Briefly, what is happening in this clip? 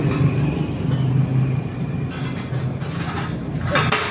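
Arc welding on a steel-tube window grill frame: the arc crackling in spells over a steady low drone.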